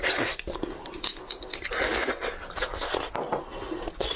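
Bone marrow being sucked out of a roasted bone and chewed, close to a clip-on microphone: wet slurps and mouth smacks with many sharp clicks.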